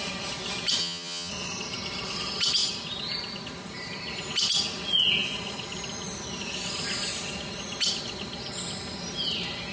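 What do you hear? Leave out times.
Wild songbirds calling.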